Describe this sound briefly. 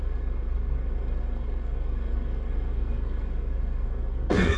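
Steady low hum of a car driving.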